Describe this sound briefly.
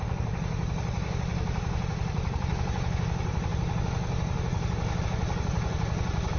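Greaves 17.2 hp diesel engine of a mini rice combine harvester running steadily under load while it harvests, getting gradually louder.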